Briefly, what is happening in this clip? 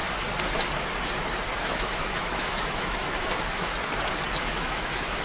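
Steady rain falling: an even hiss with many small, sharp drop ticks scattered through it.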